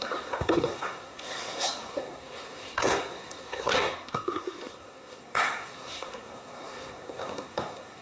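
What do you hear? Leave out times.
Glass kitchenware handled on a countertop.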